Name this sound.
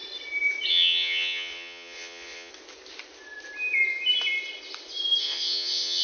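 hermit thrush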